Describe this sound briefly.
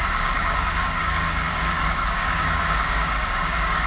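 PRO4 short course race truck's engine idling steadily, heard close up from the truck itself.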